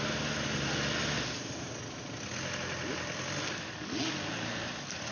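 A four-wheel-drive recovery vehicle's engine revs hard as it pulls a tow strap to drag a swamped Vauxhall Frontera out of deep water. The revs ease off about a second in, then build again.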